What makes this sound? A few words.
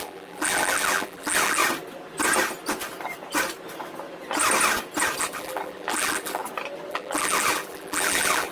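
sewing machine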